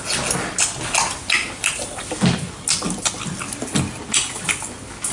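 Close-up eating sounds of a person eating sea snails: wet lip smacks, slurps and chewing, heard as a quick, irregular run of sharp smacks and clicks.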